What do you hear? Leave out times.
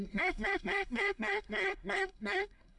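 Duck quacking: a string of about ten loud quacks.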